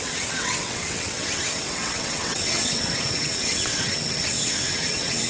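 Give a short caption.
Outdoor chorus of singing insects.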